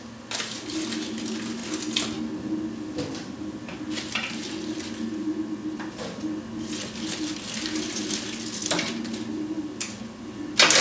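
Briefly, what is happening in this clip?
Scissors snipping back terrarium plants: irregular sharp snips and clicks, a few much louder than the rest, over a steady low hum.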